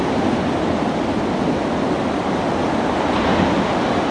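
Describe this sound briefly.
Sea surf breaking over rocks close to shore.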